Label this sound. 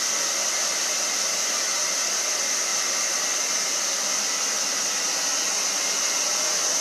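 hair dryer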